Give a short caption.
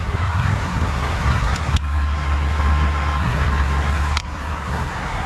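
Steady low rumble with several sharp clicks from a plastic water bottle being handled.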